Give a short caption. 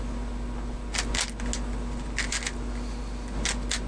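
YJ ChiLong 3x3 speedcube turned fast in a timed solve: bursts of rapid plastic clicking and clacking as the layers turn.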